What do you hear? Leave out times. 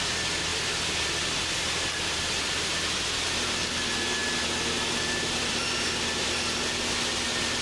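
Baileigh PL-1022VS bench-top metal lathe running with its chuck spinning. Its motor whine rises in pitch as the variable-speed knob turns the spindle speed up, holds steady.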